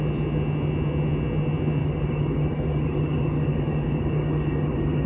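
Steady cabin noise inside an Airbus A321-200 in flight: its IAE V2500 turbofan engines running at steady power, with a constant low hum under a rushing airflow hiss.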